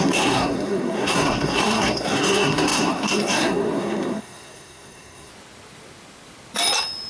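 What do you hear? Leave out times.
Metal parts of a DIY propane burner being handled and fitted: sharp clicks and clinks of a steel bolt, nut and washer against an iron pipe reducer and bracket.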